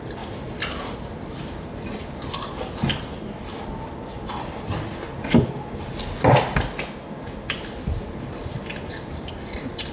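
Crunching and chewing of Takis rolled tortilla chips, with scattered small crisp clicks and one sharper knock a little past the middle.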